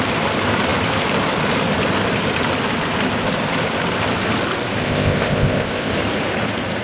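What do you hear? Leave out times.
Waterfall.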